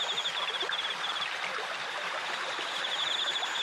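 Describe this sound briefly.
Steady rush and splash of water at a turning wooden water wheel and its stream.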